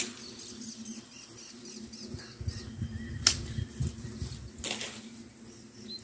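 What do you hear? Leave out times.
Three sharp snaps.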